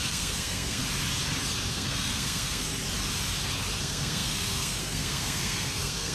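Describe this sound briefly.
Compressed-air paint spray gun spraying clear coat, a loud steady hiss over a low rumble.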